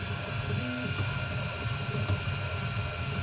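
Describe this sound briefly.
Laser engraver running while it engraves: a steady mechanical whir with a few constant tones over a low, unsteady hum, from the laser head's cooling fan and the gantry's drive motors.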